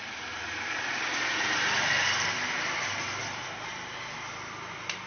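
A road vehicle passing by, its noise swelling to a peak about one and a half seconds in and then slowly fading. Two short clicks near the end.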